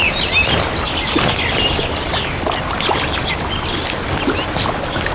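Sparrows bathing in a shallow puddle: several short splashes and wing-flutters in the water, the strongest about a half and one seconds in, over many short bird chirps and whistles.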